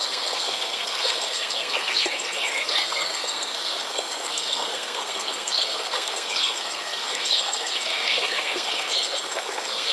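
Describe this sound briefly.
Small birds chirping and twittering over a steady rushing hiss.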